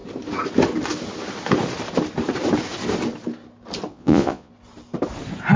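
Cardboard shipping boxes being handled and shifted, with rustling, scraping and small knocks. About four seconds in there is one sharp, loud knock, like a box set down on the table.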